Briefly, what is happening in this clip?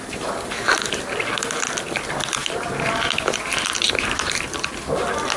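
A cat crunching and chewing raw chicken feet.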